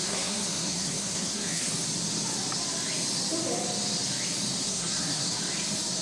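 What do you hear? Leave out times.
Steady background hum and hiss, with faint short chirp-like sounds now and then; no distinct event stands out.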